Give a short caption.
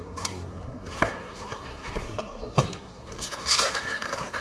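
Handling noise from a die-cast model car: scattered light clicks and taps.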